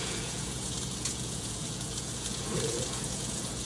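Sausage patties sizzling in a frying pan: a steady hiss with a few faint crackles.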